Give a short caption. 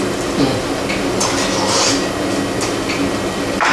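Handling of a cardboard food box and its contents on a table: scattered rustles, taps and knocks.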